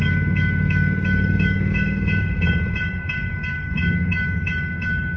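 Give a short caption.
Amtrak Texas Eagle locomotive's multi-note air horn sounding about seven blasts, growing louder, with the last ones dropping in pitch as the train passes. Under it a grade-crossing bell rings steadily, along with the low rumble of the oncoming train.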